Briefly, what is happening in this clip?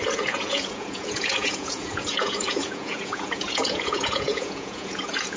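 Water splashing and dripping in a basin as crabs are washed by hand, lifted out of the water and dunked back in, in irregular splashes.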